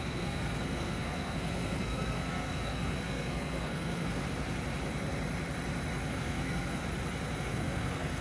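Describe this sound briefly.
Fire-truck engines running steadily, a dense, unbroken drone with a constant high whine over it.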